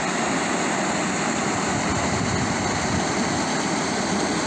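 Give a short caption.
Stream water rushing steadily over a shallow stone-stepped weir, an even, unbroken noise.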